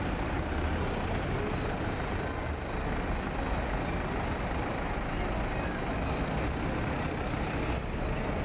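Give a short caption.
Busy street traffic close by: car and truck engines running amid a steady, loud rumble of road noise.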